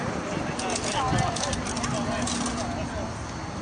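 Distant shouting and talking of rugby players and spectators over steady outdoor background noise, with a scatter of faint crackles in the middle.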